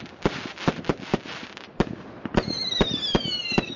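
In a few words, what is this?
firework cake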